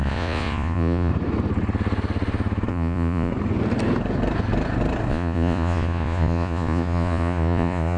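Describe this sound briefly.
ATV engine running steadily under throttle, with a few sharp knocks as the machine rides over rough ground.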